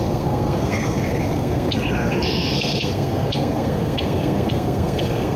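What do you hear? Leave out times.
Birds calling.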